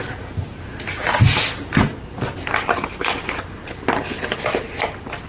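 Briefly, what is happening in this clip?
Paper sticker sheets and planner pages being handled.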